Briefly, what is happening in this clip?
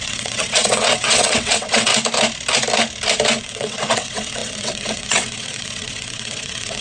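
Screwball Scramble's clockwork wind-up timer running with a rapid steady ticking buzz, under repeated sharp clicks and clatter from the steel ball and plastic levers and buttons of the toy being worked.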